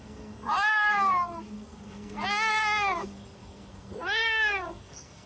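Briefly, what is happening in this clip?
Savannah cat meowing over and over.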